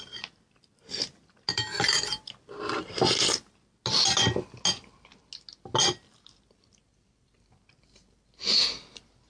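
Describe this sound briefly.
Close-up eating sounds from a person spooning soup: chewing, and a metal spoon clinking against the bowl. They come in short bursts with quiet gaps between them.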